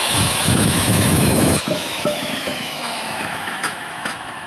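SKILSAW circular saw cutting through a 4x4 wooden post. The cut ends and the trigger is released about two seconds in, and the blade winds down with a falling whine, with a few light knocks after.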